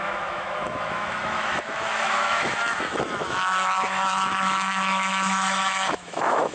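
Single-seater racing car's engine at high revs as it accelerates past, the note climbing and then holding high and steady. It drops out suddenly for a moment near the end.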